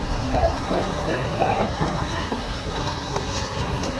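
Wind rumbling steadily on the microphone aboard a sailboat under way, with faint, quiet speech in the background.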